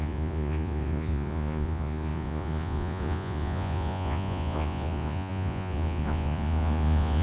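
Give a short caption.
Street traffic.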